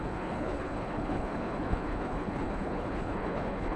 Frankfurt (Main) Hauptbahnhof, Gleiszugang - 27. März 2020 Gleiszugang
The station is not very busy. Some workers of Deutsche Bahn are discussing stuff, there seems not much to do. People pass by, a beggar is asking for money, trains are arriving and leaving. The pigeons are still there and people - but only once - run to catch a train. But again it is quite quiet.
Hessen, Deutschland, 27 March 2020